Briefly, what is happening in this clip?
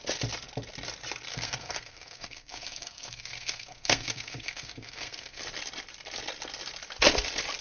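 Clear plastic wrapping crinkling and crackling irregularly as it is peeled off a speedcube's cardboard box, with a few sharper crackles.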